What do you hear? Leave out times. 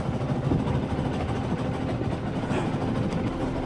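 Fishing boat's engine running steadily, a low even drone, with a few short knocks and rustles from the catch being handled in plastic bags and a bucket.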